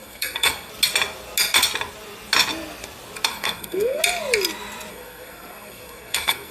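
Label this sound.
knife on plate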